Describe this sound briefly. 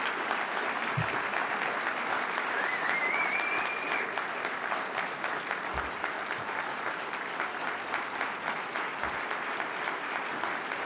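A large audience applauding at length.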